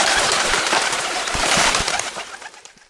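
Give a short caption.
Flock of pigeons.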